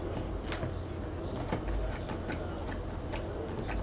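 Irregular light clicks and taps, about two or three a second, from trading cards being handled, over a low steady hum.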